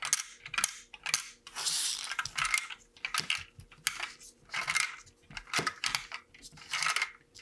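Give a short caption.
Hard plastic LEGO bricks clicking and clattering in quick, irregular bursts.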